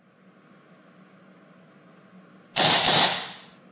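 Two quick whooshes close together near the end, the second trailing off, over a faint steady hum.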